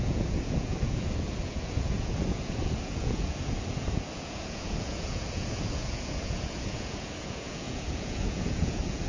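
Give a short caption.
Surf breaking and washing up a sandy beach, mixed with wind buffeting the microphone as an uneven low rumble.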